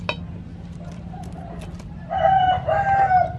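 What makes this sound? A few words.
rooster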